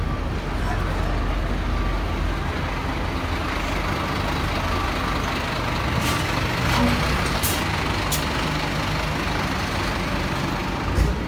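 Fire engine's diesel engine running as the truck drives slowly past, with a few short air-brake hisses around the middle.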